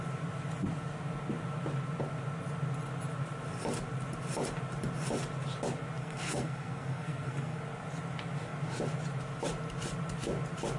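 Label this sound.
tap and knife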